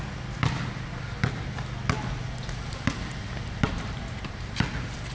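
A basketball bouncing on a concrete court: seven sharp bounces, roughly one a second, over a steady low hum.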